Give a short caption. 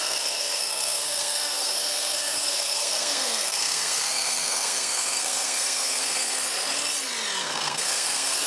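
Chicago Electric sliding miter saw running and cutting through a wooden board, its motor giving a steady high whine over the rasp of the blade in the wood.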